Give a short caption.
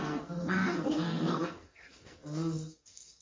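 Beagle puppies growling at each other as they wrestle.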